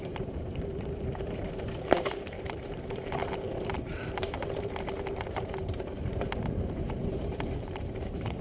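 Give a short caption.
Mountain bike descending a dirt singletrack, heard from a camera on the rider: tyres rumbling over the dirt and the bike rattling over bumps, with a steady hum underneath.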